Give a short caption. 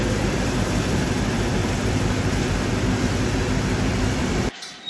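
Tractor-driven Teagle Tomahawk 8500 bale processor running, shredding a straw bale and blowing the chopped straw out: a steady dense rush of noise over the tractor engine's low hum.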